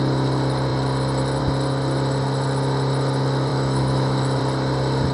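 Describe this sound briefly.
Honda 8 hp four-stroke outboard kicker motor running at a steady cruising speed, pushing the boat: an even, unchanging engine hum.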